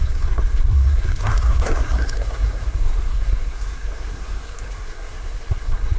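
A canoe paddle dipping into the water, with a splash and trickling drips about one and a half seconds in and a light knock just before, over a steady low rumble.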